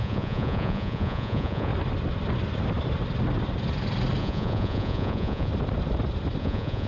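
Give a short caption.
Racing kart's engine running at speed, heard from onboard with wind rushing over the microphone.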